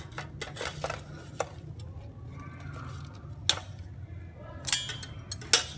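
Metal ladle clinking and scraping against stainless steel pots as boiled shrimp are scooped out of the broth, in irregular knocks that come thicker and louder near the end, over a low steady hum.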